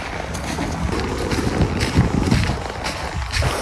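Footsteps in snow while walking, with wind rumbling on the phone's microphone.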